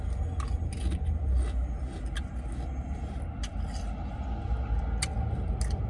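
Chewing a Pringles Scorchin' BBQ potato crisp: a dozen or so short, irregular crunches spread over several seconds, over a low steady rumble.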